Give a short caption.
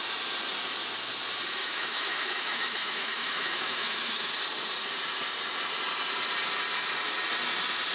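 Hypertherm HPR260 plasma torch on a CNC gantry cutting metal plate: a loud, steady hiss of the plasma arc with a high whine running through it.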